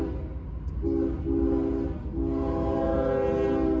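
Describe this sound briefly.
Diesel freight locomotive's multi-note air horn sounding as the train approaches.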